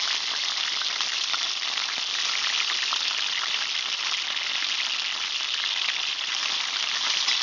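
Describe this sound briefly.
Whole fish frying in hot oil in a clay pan.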